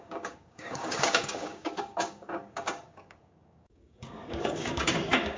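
Small engine's recoil starter cord pulled, the engine turning over freely with its spark plug out in a fast mechanical rattle, during a spark check. After a short lull about three seconds in, a second stretch of cranking noise begins, duller in tone.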